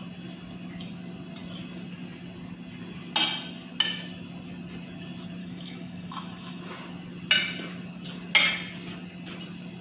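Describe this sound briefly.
Metal fork and spoon clinking and scraping against a plate while eating.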